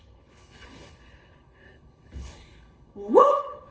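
A woman's short, breathy exhalations of exertion during a weighted side-lunge exercise, then a brief voiced sound rising in pitch about three seconds in.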